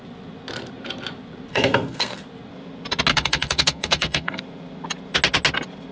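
A hammer tapping a steel shaft-and-flange hub into place on a round wheel blank. One sharp tap comes about one and a half seconds in, then a quick run of about a dozen light taps, and a shorter run of about six near the end.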